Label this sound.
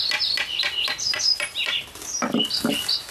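tapping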